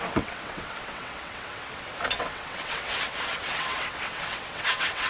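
A paper towel rubbing olive oil over the outside of a cast iron skillet to season it: a run of scratchy wiping strokes starting about halfway in, after a soft thump near the start and a sharp knock.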